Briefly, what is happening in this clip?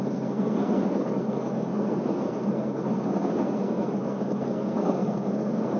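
Let L-410 UVP-E20 twin-turboprop engines and propellers heard from inside the passenger cabin on approach: a steady, loud drone with a constant low propeller hum.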